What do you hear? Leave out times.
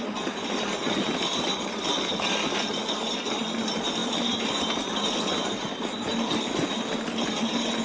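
Electric trike and its load rattling and jingling over a rough, bumpy trail, a continuous clatter with a faint steady hum underneath.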